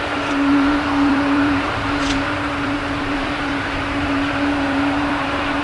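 Jet engines of a Boeing 777 airliner running as it rolls along the runway. The sound is a steady rush with a strong, unchanging humming tone running through it.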